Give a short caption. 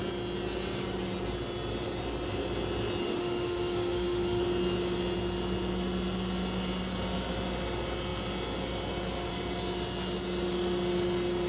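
Spindle of the Lee Hyun multi wood machine running at about 5800 rpm with an 80-grit sanding disc, sanding across a flattened wood slab while the dust-collection hose draws air.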